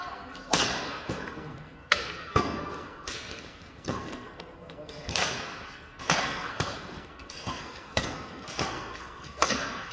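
Badminton rackets striking the shuttlecock back and forth in a fast rally, about a dozen sharp cracks spaced roughly half a second to a second and a half apart, each echoing briefly in a large hall.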